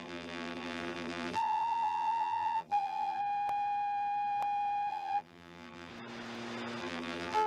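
Fire dispatch radio two-tone sequential paging tones alerting stations: open-channel hiss, then a short steady tone about one and a half seconds in, followed straight away by a longer, slightly lower tone lasting about two and a half seconds. After more hiss, the next tone sequence begins near the end.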